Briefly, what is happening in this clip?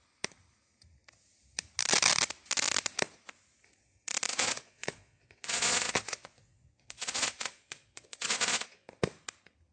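Aerial fireworks going off one after another.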